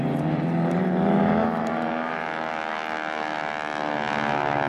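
Single-engine radial-engined trainer of the T-6 Texan type flying past in an airshow pass, its engine and propeller giving a steady drone whose pitch sinks slightly as it goes by.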